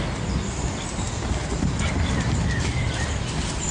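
Hooves of several horses walking and trotting over grass turf: faint, dull, irregular thuds.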